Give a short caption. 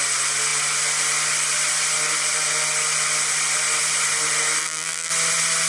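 Quadcopter's electric motors and propellers spinning while it sits on the ground, a steady whine.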